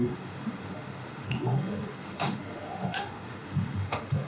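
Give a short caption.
Computer keyboard typing: irregular, scattered key clicks, some sharper than others, over a low background rumble.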